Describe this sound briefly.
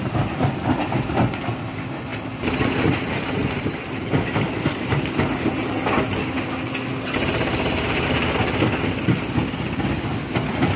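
Stone crusher breaking rocks: a continuous loud grinding clatter of rock being cracked and crushed, dense with quick knocks and cracks over the machine's running.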